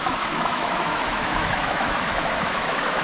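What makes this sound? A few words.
stream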